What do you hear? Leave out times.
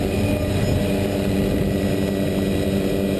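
Helicopter in flight with the doors off: rotor and engine noise mixed with heavy wind rushing over the microphone.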